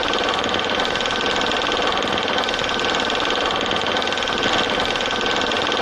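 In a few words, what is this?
hum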